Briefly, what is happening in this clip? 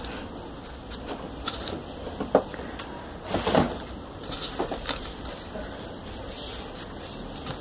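Folded paper units of a 3D origami figure rustling and clicking as they are pushed into place one by one, in irregular soft taps.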